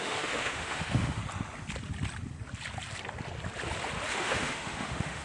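Small waves lapping at the shoreline, swelling twice, with wind buffeting the microphone.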